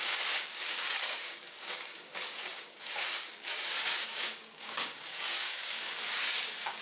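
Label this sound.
plastic bag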